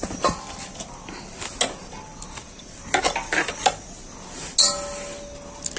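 Metal clinks and light knocks on a stainless steel bowl, with one sharp clang just under five seconds in that rings on for about a second.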